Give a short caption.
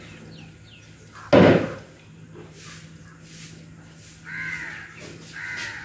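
Crows cawing.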